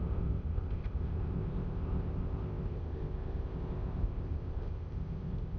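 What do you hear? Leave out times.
1965 Jaguar E-Type's straight-six through a new straight-through Bell sport muffler, heard from inside the cabin. It idles steadily.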